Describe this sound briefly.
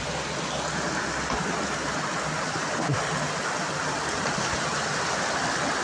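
Shallow mountain stream running over rocks in a small cascade: a steady rushing hiss, with a few faint knocks.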